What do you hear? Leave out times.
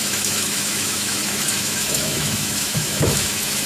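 Tofu frying in a frying pan, a steady soft sizzle.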